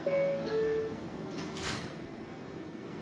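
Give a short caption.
Interior of an R142A subway car.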